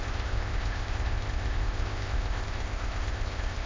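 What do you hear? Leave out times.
Freshly rebuilt Rolls-Royce Merlin XX V12 aero engine running steadily at low speed on its test stand, turning its propeller, exhausting into a large perforated silencer.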